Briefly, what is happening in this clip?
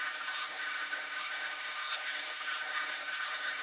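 Angle grinder fitted with an 8mm dry-drilling bit running at full speed while the bit cuts into hard ceramic tile, a steady high whine with a pitched ringing through most of the cut.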